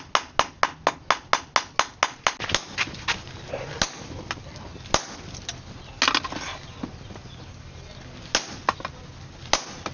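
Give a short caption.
Hand hammers striking a red-hot steel bar on a steel stake anvil.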